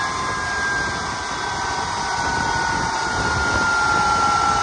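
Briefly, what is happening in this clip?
F-86 Sabre jet engine.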